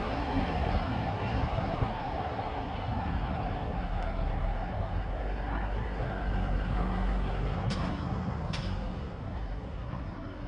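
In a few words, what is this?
train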